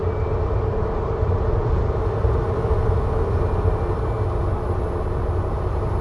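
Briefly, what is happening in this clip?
Tesla Model 3 Performance on the move: steady tyre and road noise with a low rumble, and a thin, high electric-motor whine.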